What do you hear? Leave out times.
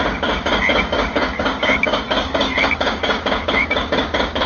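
Frogs croaking in a steady, repeating rhythm. For most of the clip a heavy vehicle engine runs loudly over them with a fast thudding beat.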